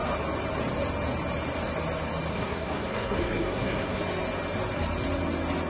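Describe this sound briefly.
Steady machine noise, a continuous whooshing hiss over a low hum, with the low tones shifting now and then.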